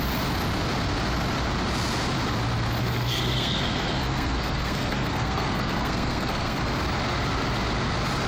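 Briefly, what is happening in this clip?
Steady road traffic noise: a constant hiss and low rumble of vehicles passing on a city street.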